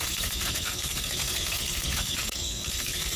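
Fast, dense run of dry ticks, like rapid scratching in sand, with a short break about two and a half seconds in, over a steady high chirring of crickets.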